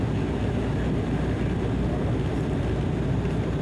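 Cabin noise inside an Embraer E190 on final approach: the GE CF34-10E turbofan engines and the air rushing past make a steady, low rumble.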